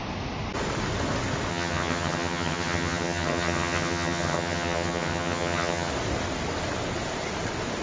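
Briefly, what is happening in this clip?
Steady, loud rushing of muddy floodwater in a swollen mountain torrent.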